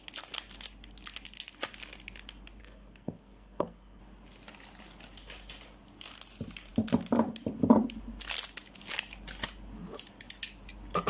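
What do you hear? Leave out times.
Thin plastic soap wrapper crinkling and rustling as it is handled and pulled off a bar of soap, with a quieter spell or two.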